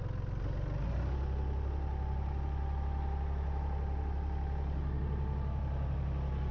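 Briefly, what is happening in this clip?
Massey Ferguson 135's three-cylinder diesel engine running steadily as the tractor is driven.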